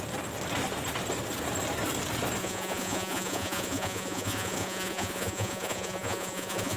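Miniature park train running along its track, heard from aboard an open passenger carriage: a steady running rattle, with the wheels clicking over the rail joints now and then.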